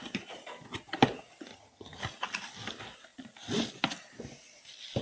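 A cardboard box being opened and handled, with the plastic-wrapped headphones drawn out of it: irregular knocks, scrapes and rustles, the sharpest knock a little under one and a half seconds in.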